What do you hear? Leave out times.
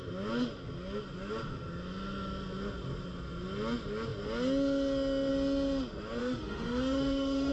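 Snowmobile engine under the rider, revved up and down again and again as the throttle is worked in deep snow.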